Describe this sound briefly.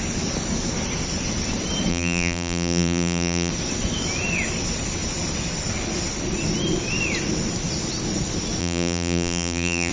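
Outdoor insect chorus: a steady high-pitched drone of crickets.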